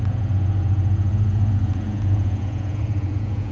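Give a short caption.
2014 Dodge Charger's engine running at a steady low idle as the car rolls slowly out at low speed.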